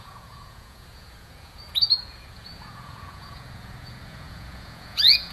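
Canary giving short, sharp, rising 'cuit' call notes: a quick pair about two seconds in and another just after five seconds, over a steady low hum. This is the 'cuit cuit' call that keepers play to prompt a silent canary to start singing again.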